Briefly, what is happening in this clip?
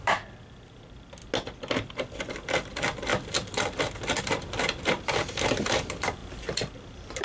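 Hands working small parts and wire leads on the metal chassis of a tube tester: scattered sharp clicks and taps.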